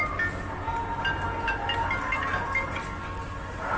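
A run of short, high chiming notes at changing pitches, over a low steady hum.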